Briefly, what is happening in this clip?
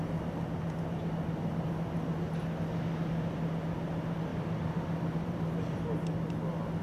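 Steady running noise of a moving train heard from aboard: a constant rumble with a steady low hum under it.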